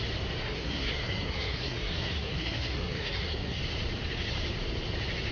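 Steady chorus of cicadas, a high even buzz, over a continuous low rumble.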